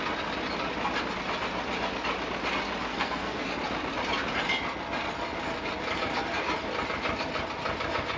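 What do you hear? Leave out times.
Diesel tractor engine running steadily with an even, rapid firing pulse, heard from aboard the tractor.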